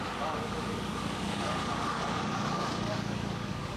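Outdoor background sound: people's voices talking at a distance over a steady low rumble that grows a little louder in the middle.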